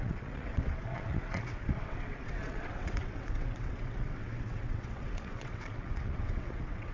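Bicycle rolling over block paving on its back wheel in a wheelie, with wind rumbling on the microphone and a few light clicks from the bike.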